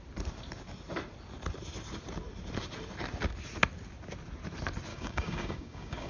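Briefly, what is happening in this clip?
Cardboard hang tags on a denim shirt being handled and flipped close to the microphone: irregular paper rustling and rubbing on the cloth, with sharp clicks and taps.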